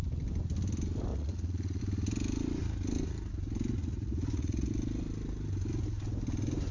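Motorcycle engine running steadily while riding, with a few knocks and rattles from the bike over a rough track.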